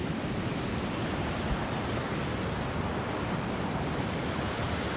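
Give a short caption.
Steady rush of water pouring through a small rapids-style waterfall over rock ledges, an even unbroken roar.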